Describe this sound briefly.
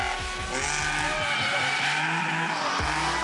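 Drift cars' engines revving up and down hard while their tyres squeal and scrub through sliding turns.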